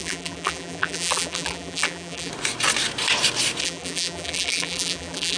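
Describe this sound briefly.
A sheet of origami paper being folded and creased by hand: crinkling and rustling, with many short, sharp crackles.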